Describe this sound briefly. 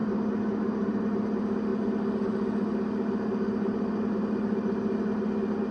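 An angle grinder with a foam polishing pad whines as it buffs a wooden vase turning on a wood lathe.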